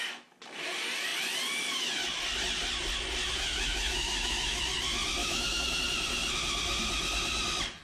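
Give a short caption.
Power drill boring into a 2x4 with a spade bit, running in three bursts.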